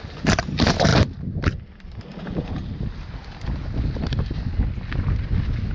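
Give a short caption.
Mountain bike riding over a rough dirt singletrack, heard through an action camera.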